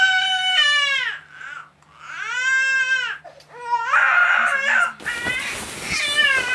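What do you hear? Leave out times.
A baby crying.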